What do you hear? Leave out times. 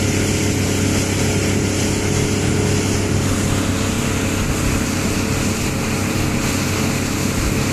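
Small motorboat's engine running steadily under way, with wind and rushing water over it.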